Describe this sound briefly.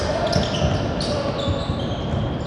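A basketball dribbled on a hardwood gym floor, with sneakers squeaking in short, high squeaks and voices calling out on the court.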